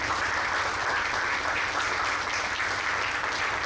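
An audience applauding: many hands clapping at once in a dense, steady patter.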